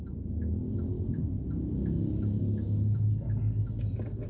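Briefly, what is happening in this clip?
Street traffic passing: a steady low rumble of car and motorcycle engines and tyres, swelling as vehicles go by, with a faint steady quick ticking throughout.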